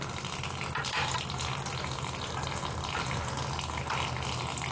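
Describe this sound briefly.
Water that has collected inside a Husqvarna TR650's hollow swingarm draining out of a drilled hole in a thin stream and splashing steadily below.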